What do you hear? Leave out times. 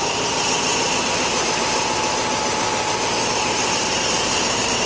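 Diesel locomotive running with its train, loud and steady.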